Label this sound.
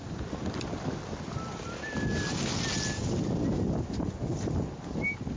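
wind noise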